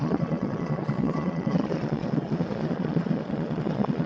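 Engine of a small open boat running steadily under way, a rapid low chugging, with wind and water noise.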